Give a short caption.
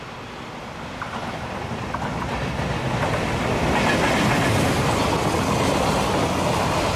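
Container freight train hauled by a JR Freight EF510 electric locomotive passing at speed.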